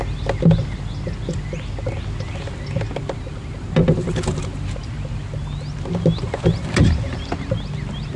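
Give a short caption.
Knocks and clicks of fishing gear handled against a plastic fishing kayak's hull, several sharp ones spread through, over a low steady hum. Faint short bird chirps sound now and then.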